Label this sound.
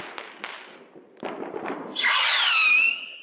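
firework rocket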